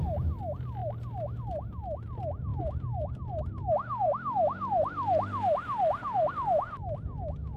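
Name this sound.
police siren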